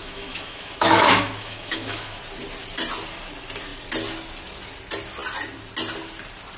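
A spatula stirring and scraping fried pointed gourd and potato pieces through thick spiced masala in a metal karai, striking the pan about once a second over a low sizzle of frying. The vegetables are being tossed into masala that has already been cooked down.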